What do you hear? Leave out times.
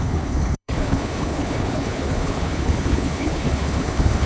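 Machinery of an artificial marble production line running.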